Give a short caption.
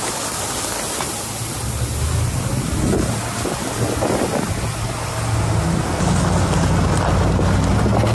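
4x4 trucks crawling over a rocky trail: a low, steady engine drone, with scattered clicks and knocks of loose rock under the tyres and wind rushing over the microphone.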